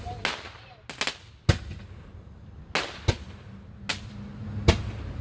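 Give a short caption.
Three Roman candles firing together, each ball launching with a sharp pop: about eleven pops at uneven intervals.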